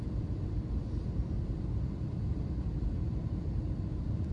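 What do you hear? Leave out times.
Steady cabin noise of an Airbus A320-family airliner descending on approach: a dense low rumble of engines and rushing air, with a faint steady high whine above it.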